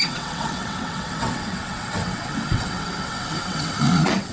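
Steam railway yard sound of a GWR 5101 Class 2-6-2 prairie tank engine moving slowly toward the water column: a steady low rumble, a sharp click just after the start, and a louder short burst about four seconds in.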